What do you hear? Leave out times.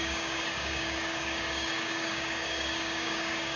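Rival electric stand mixer running steadily, its twin beaters churning thick cake batter in a spinning stainless steel bowl: a constant motor hum and whir.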